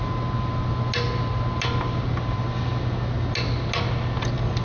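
Click-type torque wrench tightening small 10 mm coil-pack bolts, giving four sharp clicks in two pairs as each bolt reaches its 62 inch-pound setting. A steady low hum runs underneath.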